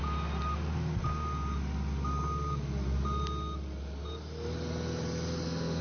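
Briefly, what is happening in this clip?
Cat 289D compact track loader's diesel engine running and working, its pitch shifting as it moves, with its backup alarm beeping in two runs of steady beeps while it reverses.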